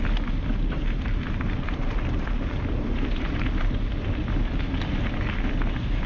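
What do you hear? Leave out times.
Wind buffeting the microphone while a bicycle rolls over a rough trail, with a steady crackle and small clicks from the tyres and the bike rattling.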